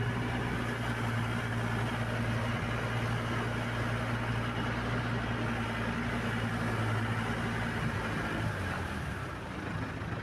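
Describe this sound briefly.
Farm tractor engine running, heard from the driver's seat.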